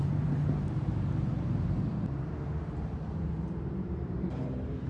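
Engines and exhausts of modified cars driving past on a street, a steady engine drone that is loudest at first and eases off a little after a couple of seconds.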